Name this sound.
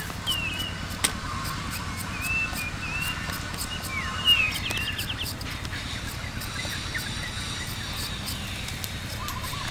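vegetable peeler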